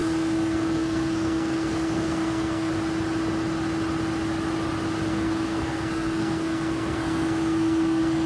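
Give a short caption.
Steady drone of running factory machinery: one constant humming tone over an even hiss.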